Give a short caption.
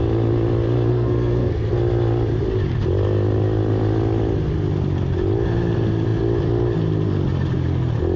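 Racing ATV engine running hard, heard close up from the machine itself. Its pitch climbs and drops repeatedly as the throttle is worked on and off and the rider shifts over rough dirt and grass trail.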